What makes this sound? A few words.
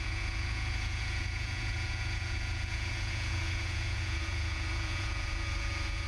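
motorcycle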